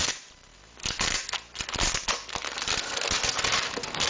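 Clear plastic packaging crinkling and crackling as it is opened and handled. There is a short burst right at the start and a brief lull, then irregular crinkling goes on from about a second in.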